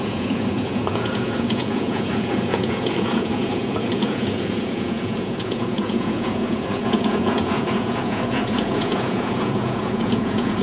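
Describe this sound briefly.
Z scale model freight train rolling past on the track: a steady, dense fine clatter of tiny wheels over the rails.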